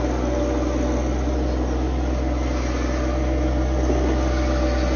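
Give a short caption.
Tractor engine running steadily under the operator.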